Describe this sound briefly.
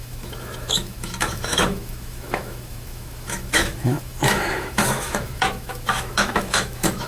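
Hands working inside a ceiling-mounted fluorescent light fixture.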